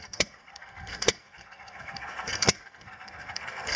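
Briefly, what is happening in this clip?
John Deere Model E 1.5 hp single-cylinder hit-and-miss engine running just after starting.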